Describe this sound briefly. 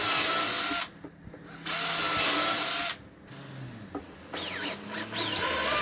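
Cordless drill boring into the hardwood end of a workbench, run in repeated short bursts with brief stops between them. Its motor whine rises and falls as the trigger is squeezed and eased.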